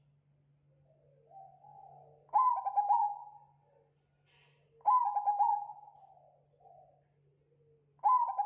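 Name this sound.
dove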